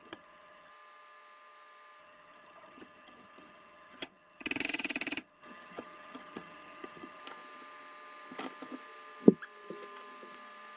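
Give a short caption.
Short bursts of rapid hammer taps on metal.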